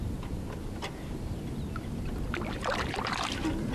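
Water splashing and swirling about three seconds in as a released bowfin kicks away from the side of the boat.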